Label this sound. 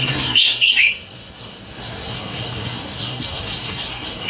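bulbul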